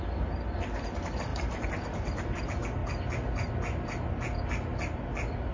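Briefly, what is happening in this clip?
Grey squirrel barking its distress call.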